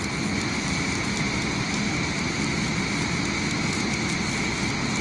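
Electric arc welding on a steel crane rail: the arc makes a steady crackling hiss that stops near the end as the arc is broken. A steady low rumble runs underneath.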